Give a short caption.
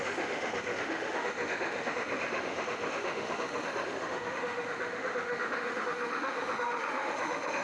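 Zimo sound decoder in an OO gauge Hornby model of the A4 locomotive Bittern, playing steam locomotive running sounds through its small speaker, mixed with the model's wheels running on the track.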